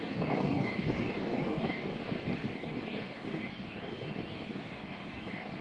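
BNSF freight train's cars rolling along the track, a steady rumble of wheels on rail that swells and eases, with a faint, broken high-pitched tone over it.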